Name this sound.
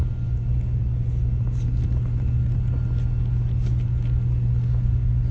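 motor hum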